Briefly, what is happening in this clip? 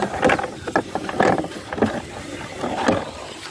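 Hinged plastic crate lid being handled and opened.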